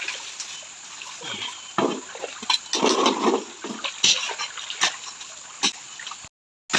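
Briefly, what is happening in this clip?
A small hand shovel scraping and digging into wet sandy mud mixed with stones, with scattered short clicks and wet scrapes.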